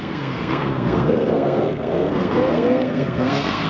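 Super Mini dirt bike engine revving, its pitch climbing and falling several times as the throttle is opened and closed.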